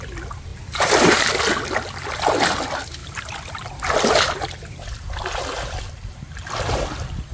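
River water sloshing and splashing in bursts as a person wades through a shallow, muddy stream, one splash every second or two. The loudest splash comes about a second in.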